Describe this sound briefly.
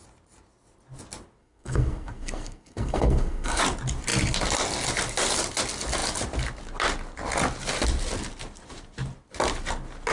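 Baseball card box and packs being torn open and handled: cardboard, paper and wrapper tearing and crinkling in irregular bursts, with a couple of brief pauses.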